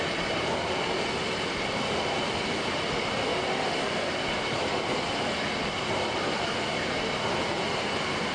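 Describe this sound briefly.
The Victoria and Alexandra twin tandem compound steam mill engine running steadily, its moving parts giving a continuous even mechanical noise.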